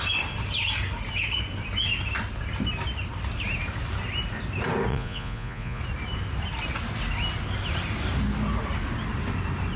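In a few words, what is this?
birds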